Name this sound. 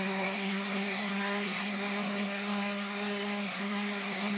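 power tool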